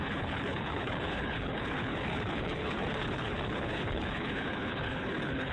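Hawk Sky RC plane in flight heard from its onboard camera: a steady hiss of wind and airflow over the microphone, with a faint steady whine from the electric motor and propeller underneath.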